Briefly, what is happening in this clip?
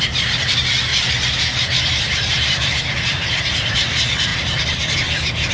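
A steady low engine hum.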